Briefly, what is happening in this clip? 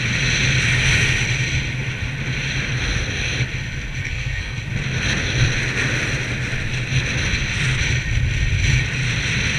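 Skis hissing and scraping over packed, tracked snow on a downhill run, with wind noise on the microphone.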